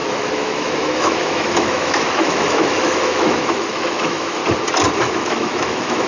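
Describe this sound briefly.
Open safari vehicle's engine running as it drives along a rough dirt track, a steady hum with a wavering pitch.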